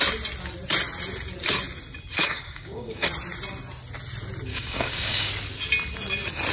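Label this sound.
hoe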